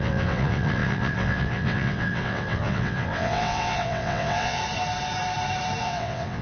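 Ride train's whistle blowing two notes together with a hiss: a short blast about three and a half seconds in, then a longer one of nearly two seconds. Under it, the steady rumble of the train running.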